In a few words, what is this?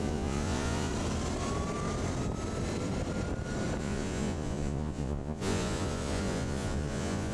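ATV engine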